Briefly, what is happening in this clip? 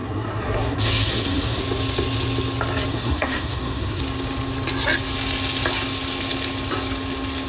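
Onion, garlic and tomato sizzling as they sauté in oil in a stainless-steel wok, with a wooden spatula stirring and knocking against the pan. A steady hum from the induction cooktop runs underneath.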